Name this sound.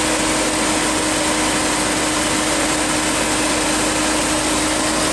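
car engine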